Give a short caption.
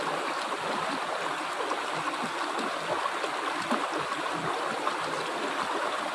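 Rocky mountain stream flowing over small cascades between boulders: a steady, even wash of running water that does not change.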